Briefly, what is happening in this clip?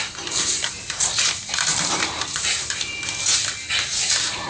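Broom sweeping a marble floor: irregular brushing swishes.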